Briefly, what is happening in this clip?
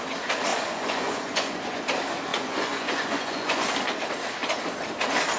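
Sri Lankan diesel multiple unit's carriages rolling past, wheels clicking over the rail joints.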